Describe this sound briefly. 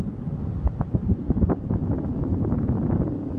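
Wind rushing and buffeting over the microphone of a phone filming from a moving car, a steady low rumble broken by frequent crackles, with the car's road noise underneath.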